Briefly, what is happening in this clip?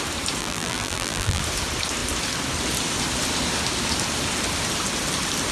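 Heavy hurricane rain falling steadily onto standing floodwater over a concrete driveway and lawn, with small drop splashes ticking through a constant wash of sound.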